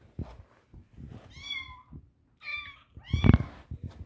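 A cat meowing three times in quick succession, high-pitched calls that each rise and fall a little. A loud low thump lands during the third meow.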